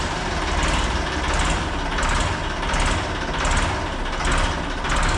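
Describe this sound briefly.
Ford 3600 tractor's three-cylinder diesel engine running as the tractor is driven slowly forward.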